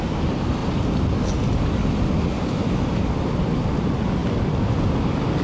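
Steady wind rumbling on the microphone over the wash of surf on the beach.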